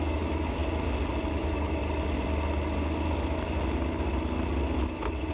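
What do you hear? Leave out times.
Dune buggy engine running loud and steady at a near-constant pitch while the buggy drives across sand, heard close up from a mount on its roll bar.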